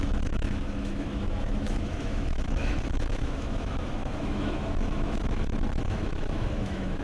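Mercedes-Benz Citaro city bus engine idling while the bus stands at a stop, a steady low rumble that eases off slightly near the end.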